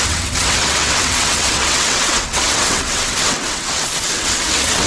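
Dry fallen leaves rustling and crunching irregularly as a person moves over the leaf litter and handles things on the ground, with a few louder crunches.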